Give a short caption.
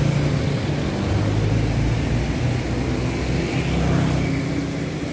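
Road traffic going by close at hand: trucks and cars passing, with steady tyre and engine rumble that swells and fades as each vehicle goes by.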